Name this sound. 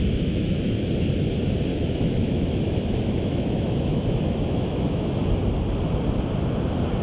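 ocean surf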